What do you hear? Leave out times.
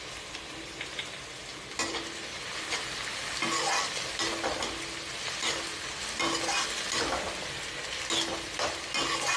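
Metal slotted ladle scraping and knocking against a metal kadai as chopped vegetables are stir-fried, over a steady light sizzle.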